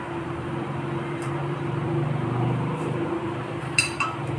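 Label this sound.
spoon stirring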